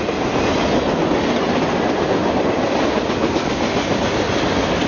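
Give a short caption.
Freight cars of a mixed freight train rolling past close by: a steady loud rumble of steel wheels on rail, with the wheels clicking over the rail joints.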